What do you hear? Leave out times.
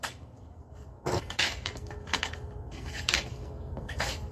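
Knocks and clatter of sled gear being handled on a concrete driveway.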